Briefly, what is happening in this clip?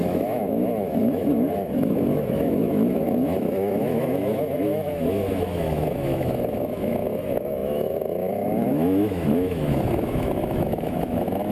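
Dirt bike engine revving up and down hard and continuously while riding a rough trail, with the engines of other dirt bikes close ahead revving as well.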